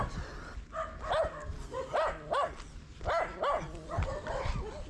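Dogs barking: a string of short barks, several coming in quick pairs, spread across a few seconds.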